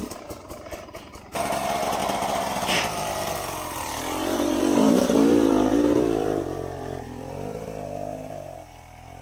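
Two-stroke enduro dirt bike engines revving up and down under load. The sound jumps up suddenly about one and a half seconds in, and the pitch wavers rapidly around the middle, where it is loudest.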